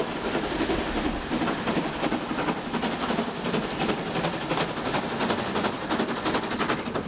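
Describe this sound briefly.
Steam locomotive working hard.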